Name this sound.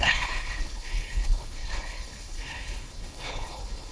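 breathing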